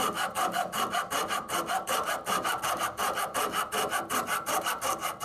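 Coping saw cutting a curve through a small block of wood, in quick, even to-and-fro strokes, about five a second.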